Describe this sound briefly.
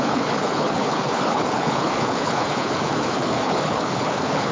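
Steady, even rush of running water in an otter pool, unbroken throughout.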